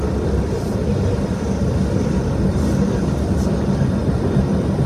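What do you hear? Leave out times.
Freight train passing at speed, heard from inside a car as a steady low rumble.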